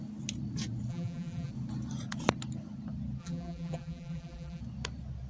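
Handling noise from a phone as it is turned and held toward the view: a few scattered light clicks and taps, one sharper click about two seconds in, over a steady low hum.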